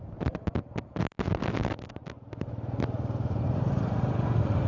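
About two and a half seconds of choppy, broken-up noise with brief dropouts, then the steady low hum of a motor vehicle's engine that slowly grows louder.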